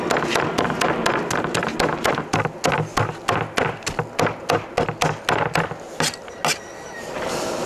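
Steel cleaver chopping roasted chicken on a wooden cutting board: quick, even blows about four a second that stop about six and a half seconds in.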